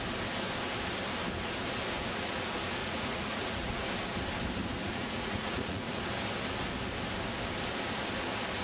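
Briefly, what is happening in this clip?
Waterfall pouring into its plunge pool: a loud, steady rush of falling and churning whitewater.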